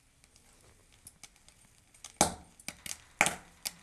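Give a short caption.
Corn cobs roasting over glowing charcoal, with irregular sharp crackles and pops.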